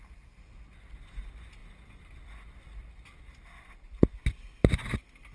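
Wind buffeting the microphone of a small action camera hoisted up a yacht's mast, a steady low rumble. About four seconds in come a few sharp knocks, a quick cluster of hard taps.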